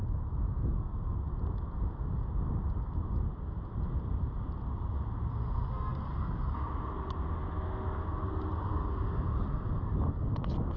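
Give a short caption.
Steady rumble of wind on the microphone and tyre and road noise from a bicycle riding through city traffic on wet pavement, with cars passing.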